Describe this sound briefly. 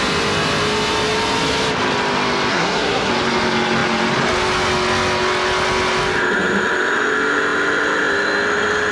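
Onboard sound of NASCAR Pinty's Series V8 stock cars running at speed in close company, the engine note holding fairly steady and drifting slightly lower.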